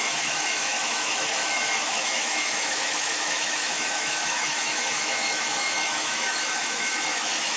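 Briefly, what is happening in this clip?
Handheld hair dryer running steadily as it dries a French bulldog's coat: an even rush of air with a faint high whine.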